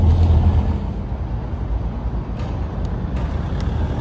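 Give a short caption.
Street traffic.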